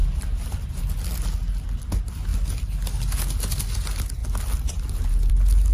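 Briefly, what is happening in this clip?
Fingers pulling small mushrooms out of moss, with faint rustling and small crackles and snaps of moss and twigs.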